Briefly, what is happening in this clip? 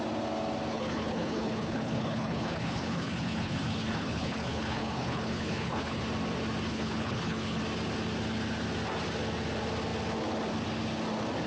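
Belt-driven wood sawdust machine running steadily while grinding wood into sawdust: a loud, constant hum with a dense grinding noise over it.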